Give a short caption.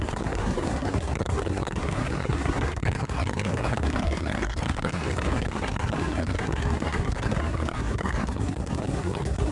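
2018 Suzuki 25 hp four-stroke outboard being opened up to full throttle.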